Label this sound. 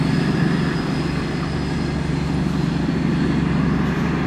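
diesel locomotive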